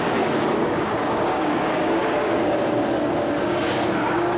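Several dirt-track race trucks' engines running hard around the oval: a steady, loud engine drone with pitches that drift up and down as the trucks pass.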